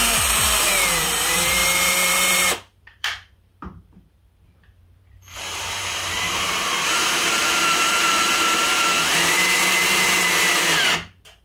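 Cordless drill turning a thread tap into a bolt hole in the three-wheeler's engine case. It runs in two long stretches, and the motor's pitch dips and shifts as the tap loads up. A few short blips of the drill come near the end.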